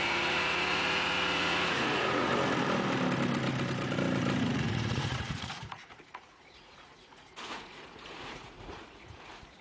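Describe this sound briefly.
MZ34 paramotor's single-cylinder two-stroke engine running on the ground during warm-up.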